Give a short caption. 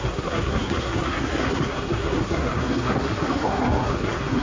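Yamaha Crypton S underway at steady cruising speed: its engine runs under a steady rush of wind on the microphone and road noise.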